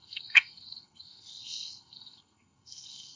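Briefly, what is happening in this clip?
Yellow-vented bulbul calling: about ten short, sharp, falling notes at irregular intervals.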